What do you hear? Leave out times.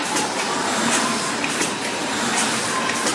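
Automatic square-bottom paper bag making machine running at production speed: a steady mechanical clatter with many quick, sharp clicks from its rollers and folding parts.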